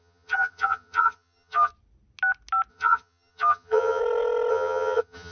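A telephone touch-tone keypad dialing a number: a click, then nine short dual-tone beeps at an uneven pace. Then one steady ringing tone, about a second and a half long, that cuts off just before the call is answered.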